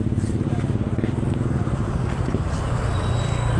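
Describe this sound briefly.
A vehicle engine running on the road.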